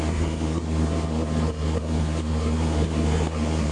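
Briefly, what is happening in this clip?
Cessna 172 Skyhawk's piston engine and propeller running steadily in flight, a constant low drone as heard from inside the cabin.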